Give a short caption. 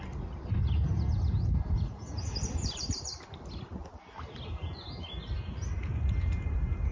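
Small birds chirping and calling in short notes.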